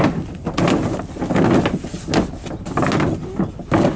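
Sheet of reinforced-polyethylene pond liner crinkling and rustling as it is pushed and stepped down into the pond's corners, a dense, irregular run of short crackles.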